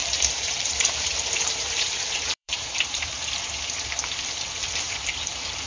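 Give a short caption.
A plastic rice paddle mixes seasoned rice in a ceramic bowl: light scraping and scattered clicks, with a few sharp taps against the bowl.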